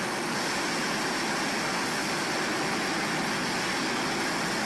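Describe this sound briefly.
Jet engines of jet-powered drag cars running loudly.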